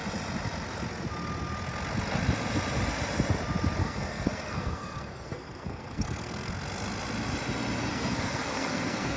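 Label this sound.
backhoe loader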